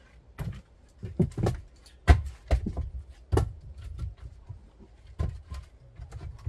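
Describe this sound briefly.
Split white pine firewood being stacked by hand: irregular wooden knocks and clacks as pieces are set down and strike the pile, with a few heavier thuds.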